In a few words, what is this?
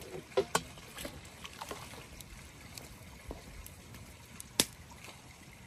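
campfire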